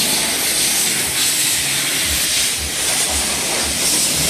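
Steady high hiss of a car-wash pressure washer spraying water, with soft low thuds about twice a second in the second half.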